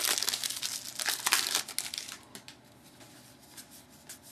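Crinkling of a trading-card pack wrapper being torn and handled for about two seconds, then fading to a few faint clicks of cards being handled.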